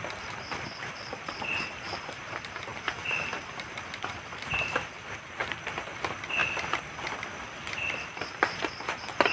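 Night forest ambience in light drizzle. An insect calls in rapid, even high-pitched pulses, about three a second, and a short chirping call repeats about every second and a half. Scattered light taps and drips sound over a soft hiss.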